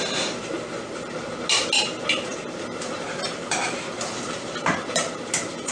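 Metal slotted spoon clinking and scraping against a stainless steel pot while boiled neck bones are spooned out into a metal bowl. A quick pair of sharp clinks about one and a half seconds in is the loudest, and a scatter of lighter clinks follows.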